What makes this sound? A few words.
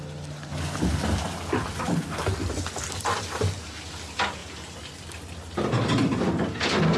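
truck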